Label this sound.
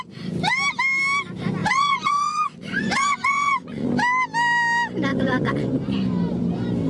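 voice and surf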